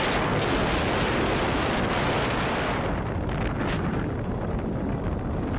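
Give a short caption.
Wind rushing and buffeting against the microphone of a camera on a moving vehicle, mixed with road and engine noise.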